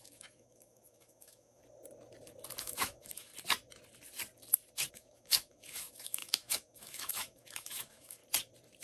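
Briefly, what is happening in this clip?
Glossy slime squeezed and kneaded by hand: irregular sticky clicks, crackles and pops as it is pressed and pulled, with two short quieter pauses between handlings.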